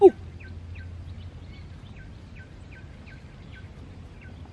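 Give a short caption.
Rural outdoor ambience.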